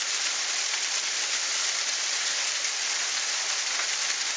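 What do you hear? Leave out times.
Hail and heavy rain pelting the ground: a dense, steady hiss.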